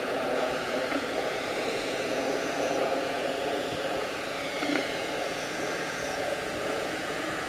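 Electric RC model plane (Hobbyking Yak 54) flying low on its landing approach: the motor and propeller run with a faint whine that drifts in pitch, over a steady hiss.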